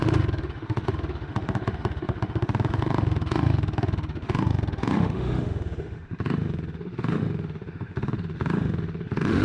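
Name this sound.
mini bike engine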